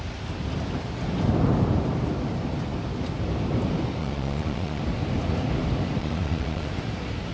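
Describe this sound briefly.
Thunder over steady heavy rain.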